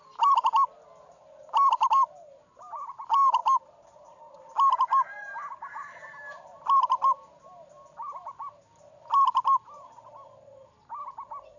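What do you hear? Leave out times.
Zebra dove (perkutut) cooing vigorously.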